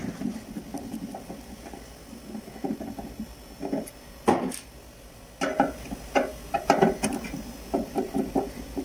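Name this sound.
microwave oven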